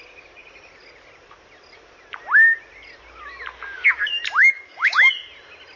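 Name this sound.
bird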